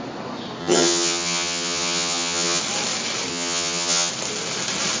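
Wire-feed welding arc sizzling as a joint is welded on thin metal rods; it strikes suddenly about a second in, runs steadily for about four seconds, and cuts off sharply when the trigger is released.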